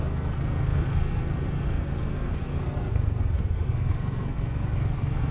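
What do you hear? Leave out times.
Suzuki Gixxer 155's single-cylinder four-stroke engine and exhaust running steadily at low road speed, heard from the rider's seat with road and wind noise.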